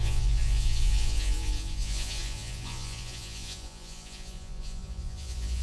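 Water pouring and spraying down in a steady hissing rush, starting suddenly about half a second in, over a low steady drone.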